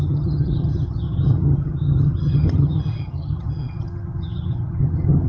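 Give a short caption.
Small birds chirping off and on.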